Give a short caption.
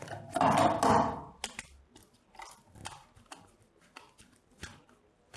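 Hands handling a plastic motor-starter contactor and its control wiring.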